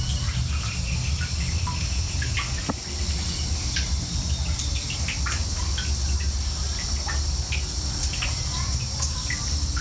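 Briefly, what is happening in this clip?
Water dripping and trickling into a shallow pool, the drops landing as many small irregular plinks. Behind it there is a steady high-pitched insect drone and a low rumble.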